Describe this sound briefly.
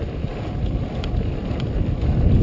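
Road bicycle coasting fast downhill on asphalt: wind rushing over the microphone and a low tyre rumble, swelling in gusts a few times, with a few light clicks.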